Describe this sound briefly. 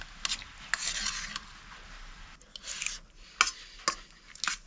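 A person eating rice and toad curry with a spoon, chewing close to the microphone, with scattered sharp clicks of the spoon against a steel plate.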